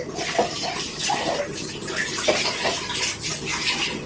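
Water sloshing and splashing as a blender jar is shaken out with water, rinsing the last of the blended chilli spice paste from the jar.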